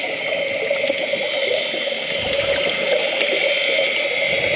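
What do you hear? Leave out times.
Water in a large aquarium tank, with a steady hum from a pump that holds a low tone and a higher whine throughout.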